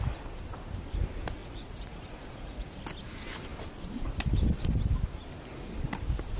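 Saddled horse shifting about on a dirt corral floor close by: soft hoof steps with several sharp clicks and taps, and a louder low thump about four and a half seconds in.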